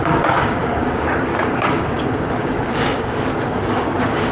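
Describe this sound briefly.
Kitchenware clattering.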